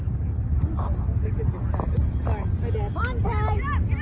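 A single sharp thud of a soccer ball being kicked about two seconds in, over open-field ambience; from about three seconds in, several voices on and around the pitch shout and call out.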